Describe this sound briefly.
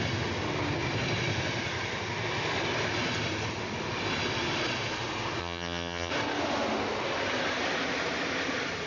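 Long electric-hauled passenger train of ÖBB coaches passing close at speed: a steady rumble with a rhythmic clatter of coach wheels over the rails.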